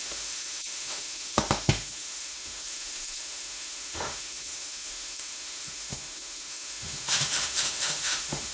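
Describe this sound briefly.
Cubes of toast bread frying in hot olive oil and margarine in a frying pan.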